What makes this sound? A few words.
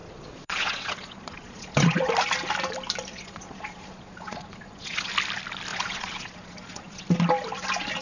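pouring water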